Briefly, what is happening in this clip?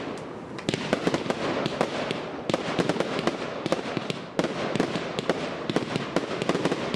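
Aerial fireworks display.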